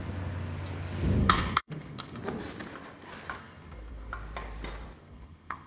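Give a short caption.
Small clicks and ticks of a Phillips screwdriver turning the blade screws and of metal parts being handled as a ceiling fan blade is fastened to the rotor.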